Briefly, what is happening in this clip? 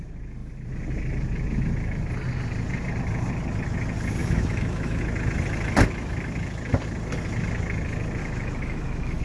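Toyota Townace's 2-litre diesel engine idling steadily, heard from inside the cab.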